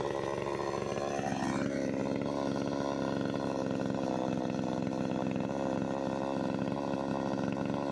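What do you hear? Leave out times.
Chainsaw running hard as it cuts through a thick chestnut-wood beam.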